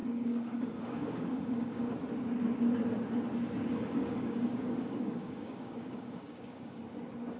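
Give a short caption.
Kumamoto City Tram 8800-series streetcar running along its track, heard from inside the car.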